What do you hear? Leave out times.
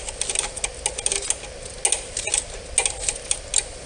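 Socket ratchet clicking in short, irregular runs of ticks as a glow plug is run down into the cylinder head.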